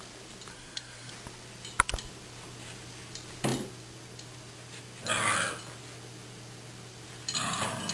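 Puppies play-fighting: two short, throaty play growls, one about halfway through and one near the end. A few sharp knocks and a thump come a little earlier, from the scuffle on the carpet and against the table.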